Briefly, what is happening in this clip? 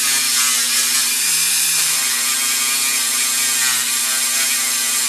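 Handheld rotary tool running a yellow polishing wheel against a bare zinc die-cast toy car body, buffing it with metal polish. A steady motor whir and hum whose pitch shifts a little now and then, over a hiss from the wheel on the metal.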